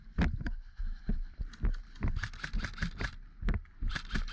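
Running footsteps jarring a body-worn camera, heavy irregular thuds a few times a second, with gear rattling and wind buffeting the microphone.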